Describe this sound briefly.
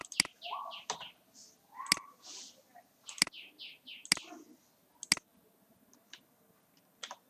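Computer keyboard typing and mouse clicks, in irregular single clicks and short quick runs, with occasional high chirps in the background.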